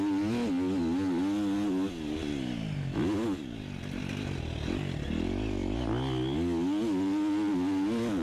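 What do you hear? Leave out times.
Onboard sound of a KTM motocross bike's engine being ridden hard around a dirt track.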